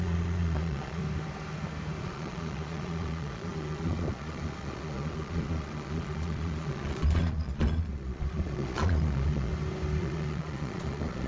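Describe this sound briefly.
Excavator diesel engine running steadily.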